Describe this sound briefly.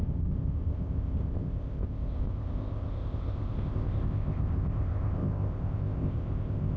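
Loud, steady wind rushing over an action camera's microphone at downhill-longboarding speed, mixed with the rumble of longboard wheels rolling on asphalt.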